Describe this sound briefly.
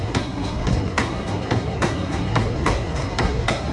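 B&W 84K two-stroke slow-speed marine diesel running, heard close at the cylinder tops.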